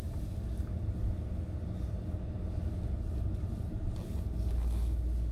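Steady low rumble of a car's engine and tyres on a wet road, heard from inside the cabin while driving slowly, a little louder about four and a half seconds in.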